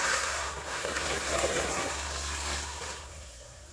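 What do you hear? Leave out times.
Radio-controlled scale Volvo wheel loader at work in gravel: small electric motors whine, rising and falling, as it drives and works its bucket.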